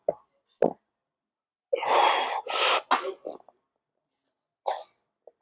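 Short, sharp breaths and one longer, loud, strained exhale about two seconds in, from a lifter pushing a loaded barbell up off his chest on a bench press.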